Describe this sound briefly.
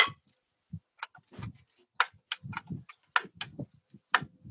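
Metal spoon clicking and clinking against a small jar as it scoops, a string of irregular light taps, a few with a brief ring.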